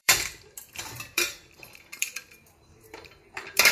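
Stainless-steel cookware being handled: a series of sharp metallic clinks and knocks as the opened pressure cooker and its inner steel bowl are worked, the loudest near the end.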